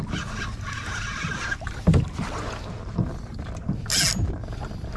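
Water knocking and slapping against a plastic fishing kayak's hull under a low rumble of wind on the microphone. There is one hard knock about two seconds in and a brief high hiss about four seconds in.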